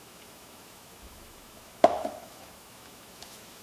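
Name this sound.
knock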